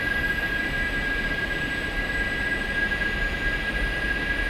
National Taiwan University Hospital Station, Taipei - air conditioning noise
outside of the MRT station, air conditioning noise, Sony PCM D50 + Soundman OKM II